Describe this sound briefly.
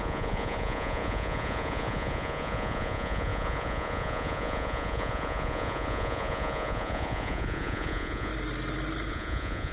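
Kenworth log truck's diesel engine running steadily at close range.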